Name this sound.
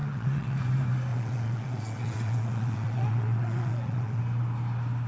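motor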